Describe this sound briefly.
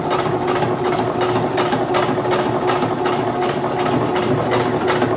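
Electric household sewing machine stitching at a slow pace.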